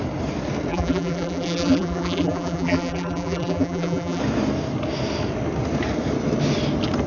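A small fishing boat's engine running steadily, with short hissy splashes now and then and a knock near the end.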